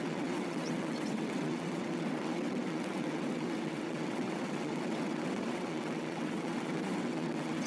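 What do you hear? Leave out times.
Steady in-cabin road and engine noise of a vehicle cruising on a highway.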